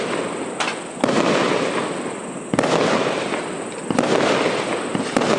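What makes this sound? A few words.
firework cake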